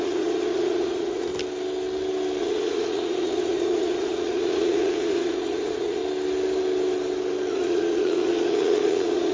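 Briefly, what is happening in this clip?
Heng Long 1/16 RC Panzer IV F2 tank driving through sand: the imitation engine sound from its onboard sound unit drones steadily, over the whir of its drive motors and gearbox.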